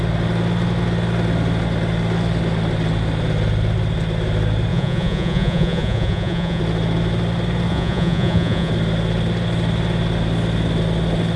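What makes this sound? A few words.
vehicle engine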